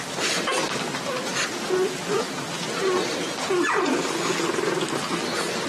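Three-week-old pug puppies making faint short squeaks and grunts, with one falling whine about four seconds in. A sharp click under a second in is the loudest moment.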